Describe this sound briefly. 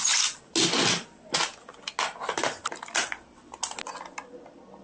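Hard plastic pencil case being handled: scattered clicks, taps and knocks as its parts are opened and pencils are taken out.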